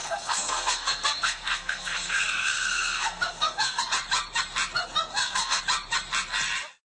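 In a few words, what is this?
cat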